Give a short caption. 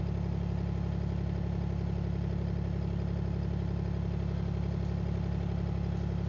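HAIHONG CTX8010 mini excavator's engine running steadily.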